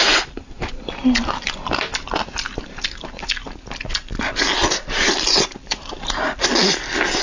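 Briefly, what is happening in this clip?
Close-miked eating sounds: a person biting into and chewing braised chicken drumsticks, and pulling the meat apart, heard as an irregular run of mouth clicks and smacks.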